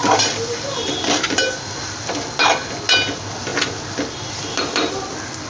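Metal spoon stirring onions and garlic paste frying in a metal pot, scraping and knocking against the pot's sides with sharp ringing clinks about once a second, the loudest near two and a half seconds in and at the end.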